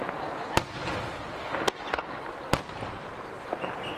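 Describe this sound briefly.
Japanese star mine fireworks barrage.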